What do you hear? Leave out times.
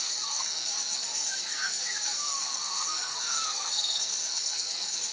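Steady chorus of crickets, a high, fast-pulsing trill.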